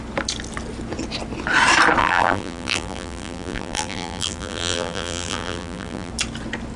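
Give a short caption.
Close-miked eating sounds: noodles slurped from a bowl of spicy beef soup (yukgaejang), and wet chewing with many small crisp crunches and smacks.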